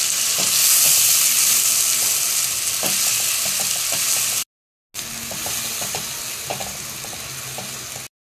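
Onion, tomato, ginger and garlic paste sizzling in hot oil in a non-stick kadai while a spatula stirs it, with scattered scrapes and taps against the pan. The sound cuts out completely twice for a moment.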